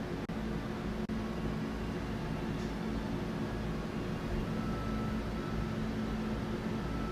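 Steady droning hum and hiss of background noise, cut out for a split second twice within the first second and a half.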